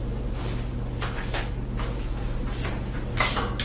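Soft rustling of suit fabric being handled and laid out, in several short brushes, over a steady low electrical hum.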